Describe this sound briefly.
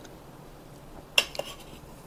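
A metal spoon clinking faintly against an enamel bowl of soup: a handful of light, separate clinks.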